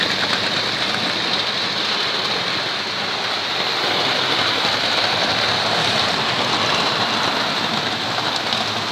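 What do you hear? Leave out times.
Several model trains running at once on a layout: a steady, even mix of motor and wheel-on-rail noise with no break.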